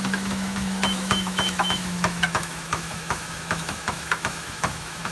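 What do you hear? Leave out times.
Treadmill motor humming under a dog's claws ticking on the moving belt.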